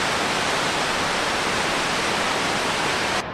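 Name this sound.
rushing water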